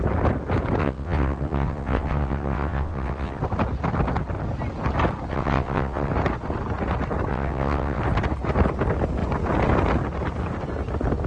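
Wind buffeting the microphone in an open convertible classic car on the move, over a steady rumble of road and engine noise.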